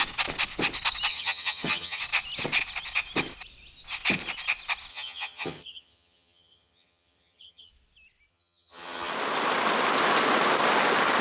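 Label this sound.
rain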